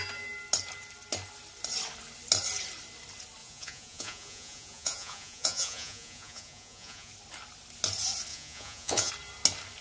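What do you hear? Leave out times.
Dried ash gourd peel pieces sizzling as they fry in hot oil in a steel kadai, while a wire-mesh skimmer scrapes and clanks against the pan to stir them.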